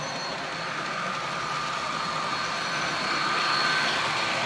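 A model passenger train rolling past on the track, its wheels making a steady running rumble over a faint high whine. It grows louder as the cars come by and is loudest about four seconds in.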